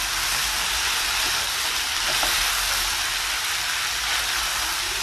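Minced meat, onions, potatoes and fresh tomatoes sizzling steadily in a frying pan while being stirred with a wooden spoon.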